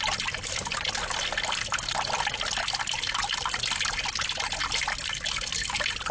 neoscenes: spring melt-water
Listening to springtime in the Rocky Mountains, as icy melt-water erodes the conglomerate sandstone of Hidden Mesa ... under the constant drone of air traffic.
CO, USA, 30 March